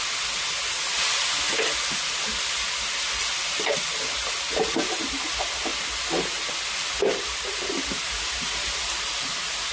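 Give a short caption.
Masala sizzling in hot oil in a kadhai over a wood fire, a steady hiss. Scattered short knocks sound through it.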